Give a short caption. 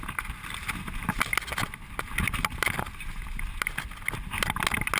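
Mountain bike descending fast over a rough, rocky dirt trail: tyres crunching over stones and the bike rattling and knocking continuously, with air rushing past.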